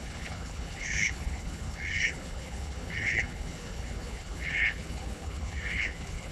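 A duck quacking five times, each call short and a second or so apart, over a steady low background rumble.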